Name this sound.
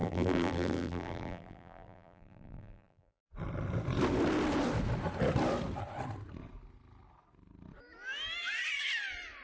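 lion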